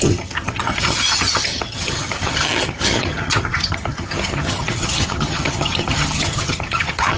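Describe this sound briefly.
Kitten suckling milk from a nursing bottle's nipple: faint, soft sucking and smacking clicks.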